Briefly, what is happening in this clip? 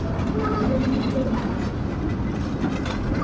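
A PCC streetcar passing close by, its steel wheels clicking over the rail joints and trackwork.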